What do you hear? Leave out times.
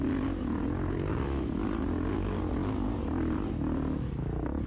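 Gas Gas 350 four-stroke single-cylinder enduro motorcycle engine running, its revs rising and falling.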